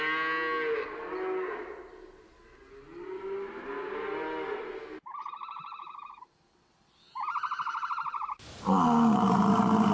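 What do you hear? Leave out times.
Cattle mooing, several long calls that bend up and down in pitch. Two short, higher calls follow.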